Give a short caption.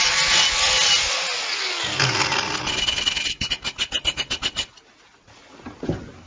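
Power tool with a knotted wire cup brush scouring rust off an old steel nail.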